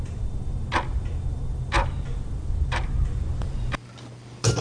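Sharp ticks about once a second over a low hum, the hum stopping about four seconds in, then one loud sharp clack shortly before the end.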